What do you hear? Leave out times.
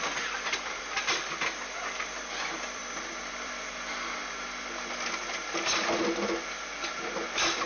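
Backhoe loader's diesel engine running steadily, with many sharp knocks and clanks scattered through it.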